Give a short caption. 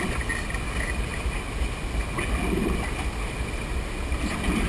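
Low, steady rumble of a sportfishing boat's engines idling, with faint water and wind noise and a few light knocks.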